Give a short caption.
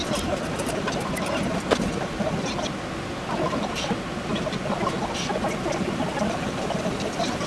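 Yakisoba noodles and pork with onion frying in two pans on a gas stove: a steady sizzle with scattered sharp clicks of utensils against the pans.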